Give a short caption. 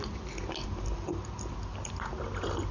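Close-miked chewing: a scatter of small sharp mouth clicks and bites.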